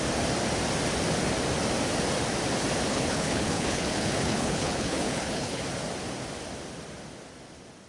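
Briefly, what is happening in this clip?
Sea water churning and rushing in the wash at the stern of a 17,400-ton car ferry.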